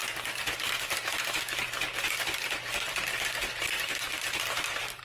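A plastic shaker bottle of juice and dextrose being shaken hard by hand: a fast, dense rattling and sloshing that stops suddenly shortly before the end.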